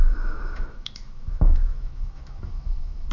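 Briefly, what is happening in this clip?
Close handling noise of fingers and metal tweezers working on a small plastic phono cartridge, with scattered small clicks and a couple of knocks of the tool against the camera over a low rumble. A few breaths.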